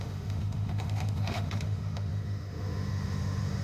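Ford pickup truck's engine running steadily at low speed while towing a chicken coop by a strap, with a few short clicks about a second in.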